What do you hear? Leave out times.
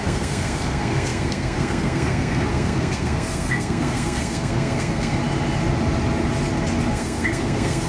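Heliot Socksteam-MIDI sock boarding and steaming machine running steadily: a dense low mechanical rumble.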